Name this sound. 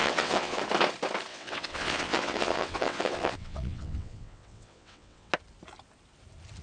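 charcoal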